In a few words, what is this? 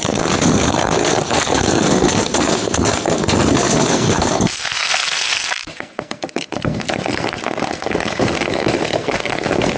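firecrackers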